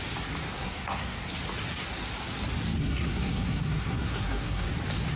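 Steady rain falling, with scattered drips ticking and a low rumble that swells about halfway through.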